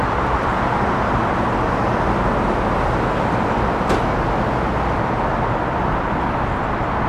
Stockholm, Sverige - Essingeleden
Heavy traffic. People biking and walking. Close to a T-intersection and under an elevated highway, part of European route E4 and E20. Zoom H5
Stockholms län, Svealand, Sverige, 19 August 2020